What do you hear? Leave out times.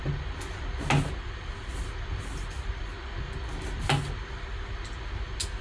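Sharp knocks and taps as a sealed cardboard card box and a folding knife are handled on a tabletop while the box is opened: four short knocks.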